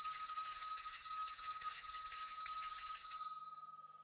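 A metal hand bell shaken rapidly, its clapper striking many times a second for nearly four seconds, then left to ring out and fade. It is rung beside a coma patient's head as a sound stimulus to test for a response.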